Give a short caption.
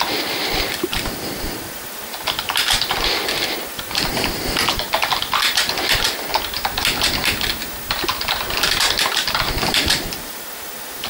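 Computer keyboard being typed on in short bursts of keystrokes, with brief pauses between the bursts.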